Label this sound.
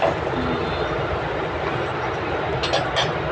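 spatula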